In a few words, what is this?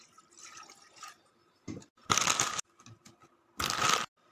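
cooking utensils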